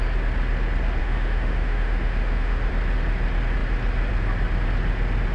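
Diesel engine of an Ammann pneumatic-tyred roller idling at rest, a loud, steady low drone that does not change.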